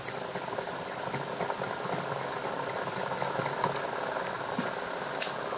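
A hand-spun magnet rotor of a homemade generator, a disc of magnets on a roller-skate wheel bearing, whirring and rattling as it spins, growing slowly louder, with a sharp click about four seconds in.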